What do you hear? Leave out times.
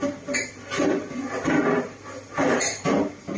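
Dishes and cutlery clattering and clinking in a kitchen sink as they are handled, a quick, irregular run of knocks and clinks.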